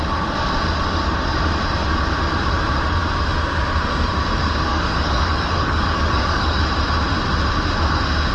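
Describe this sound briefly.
Rental go-kart's small engine running at racing speed, its pitch dipping and rising slightly with the throttle through the corners, over a steady low wind rumble on the onboard microphone.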